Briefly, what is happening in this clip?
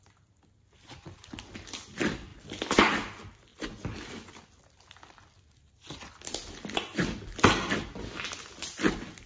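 Hands stretching, pressing and poking a thick clay-mixed slime, which gives sticky crackling and popping sounds in four runs with short silent breaks between them.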